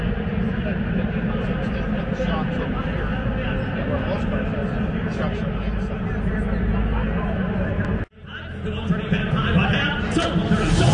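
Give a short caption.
Crowd babble in a large hall.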